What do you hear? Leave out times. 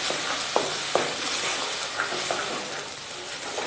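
Thick onion-tomato-cashew paste sizzling in hot oil in a steel kadhai, the hiss slowly fading. A wooden spatula stirs it.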